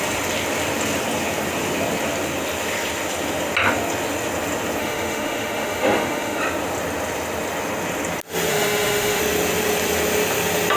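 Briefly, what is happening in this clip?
Sliced onions sizzling steadily as they fry in hot oil in a pot, with a spatula stirring them and now and then knocking and scraping against the pot.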